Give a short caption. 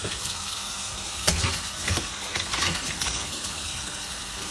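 Kitchen tap running, water splashing onto a bathing parrot and the wooden board under it, with a few louder splashes.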